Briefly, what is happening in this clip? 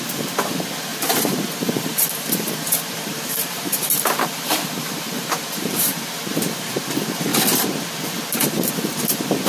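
Hand tools and chainsaw parts being handled during a repair: irregular clicks, clinks and knocks of metal and plastic. The saw's engine is not running.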